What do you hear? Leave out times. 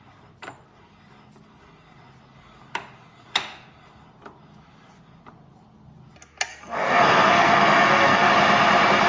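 A few light metal clinks.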